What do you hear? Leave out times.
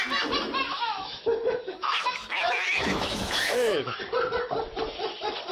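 People laughing out loud in fits and bursts, a child's giggling among them.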